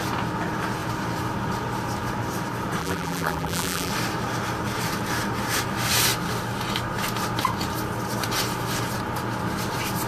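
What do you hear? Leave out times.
Clear disposable plastic gloves being pulled onto the hands: soft crinkling and rubbing of thin plastic, with a brief louder rustle and two small clicks, over a faint steady hum.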